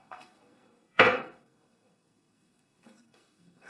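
A couple of light taps, then one sharp knock of a hard object set down on a countertop. Near the end a water tap starts running with a steady hiss.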